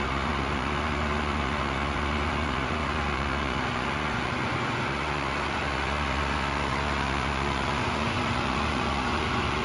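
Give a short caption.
Diesel engine of a fire truck running steadily close by.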